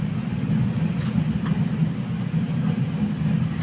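Steady low rumble of a freight train's tank wagons rolling past on the rails, with a few faint clicks.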